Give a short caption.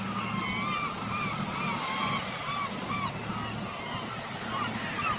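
A flock of seagulls calling.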